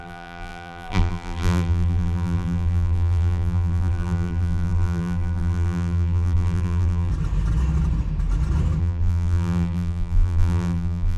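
Twin-turbo LS V8 in a Mustang cranking and firing about half a second in after a steady whine, then running at a loud, steady idle.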